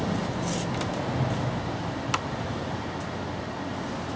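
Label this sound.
ambient noise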